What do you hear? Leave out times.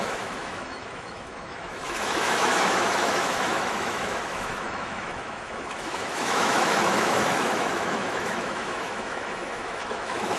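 Ocean surf: waves washing in.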